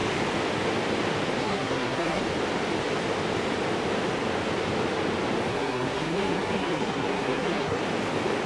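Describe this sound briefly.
Ocean surf breaking along a beach, heard as a continuous, steady rushing roar.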